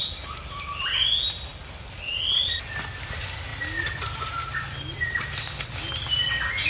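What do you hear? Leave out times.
Birds calling.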